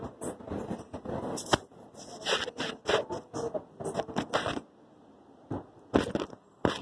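Handling noise on a recording phone: irregular scraping and rustling with sharp clicks, dropping out briefly about four and a half seconds in.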